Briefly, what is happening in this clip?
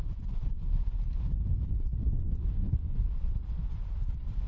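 Wild turkey calling.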